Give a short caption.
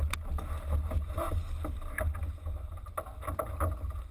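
Wind buffeting the microphone in a heavy low rumble, over the rushing and splashing of water along the hull of a J/80 sailboat under way.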